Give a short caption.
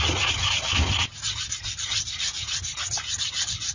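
Hand sanding of a forged steel kunai blade: abrasive paper rubbed along the steel in fast back-and-forth strokes.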